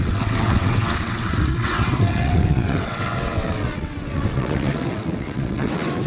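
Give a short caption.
Goblin radio-controlled helicopter flying 3D aerobatics: its rotor and drive whine steadily, the pitch gliding up and down in wavering sweeps as it manoeuvres.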